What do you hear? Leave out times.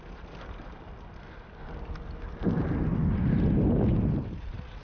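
Wind buffeting the microphone of a camera on a moving bicycle: low rumbling gusts that rise and fall.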